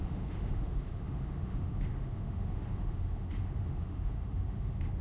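Chrysler 300 cruising after a hard roll-on run, heard from inside the cabin: steady low engine and road rumble. A faint tick comes about every second and a half.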